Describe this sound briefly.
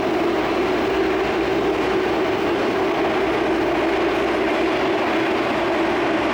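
MARTA rapid-transit rail car heard from inside the passenger cabin.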